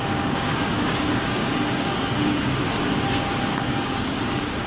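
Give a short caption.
Steady hum and noise of a running six-sided CNC drilling machine and its outfeed belt conveyor.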